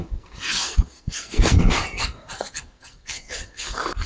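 Irregular knocks and scraping rustles of fishing tackle being handled close by at an angler's seat box. The loudest thumps come near the start and around the middle, and quieter rubbing follows.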